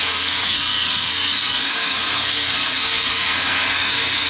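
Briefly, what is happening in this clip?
Angle grinder grinding on steel.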